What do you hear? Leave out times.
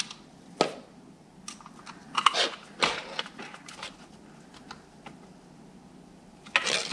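Hands handling small plastic and metal headlight-projector parts on a cardboard-lined tray: scattered clicks, taps and rustles in several short bursts.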